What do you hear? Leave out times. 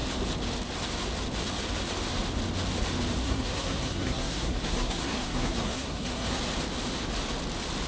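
Heavy wind-driven rain pelting a car's windshield and body in hurricane-force straight-line winds, heard from inside the car as a loud, unbroken rush. Under it runs a low, shifting rumble of wind buffeting the vehicle.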